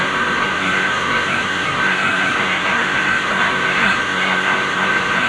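A small portable petrol engine running steadily at constant speed, a continuous drone with a thin high whine held over it.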